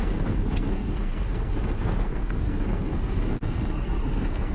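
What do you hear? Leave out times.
Wind buffeting the bike-mounted camera's microphone over the rumble and rattle of mountain bike tyres rolling on a rocky dirt track.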